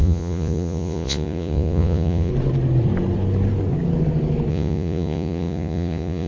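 A motorboat's engine running steadily out on the water, a low hum whose pitch shifts a little two and a half to three and a half seconds in. A single sharp click about a second in.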